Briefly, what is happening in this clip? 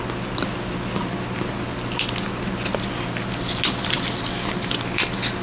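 Dachshund licking paste from a squeeze-tube treat held in a hand, with irregular wet tongue-and-lip smacks and clicks over a steady low hum.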